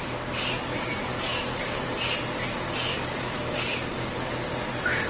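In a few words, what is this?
hand pump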